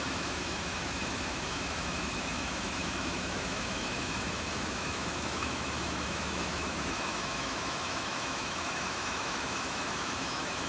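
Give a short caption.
Beer bottling line running: a loud, steady machine din from the conveyors carrying glass bottles and crates.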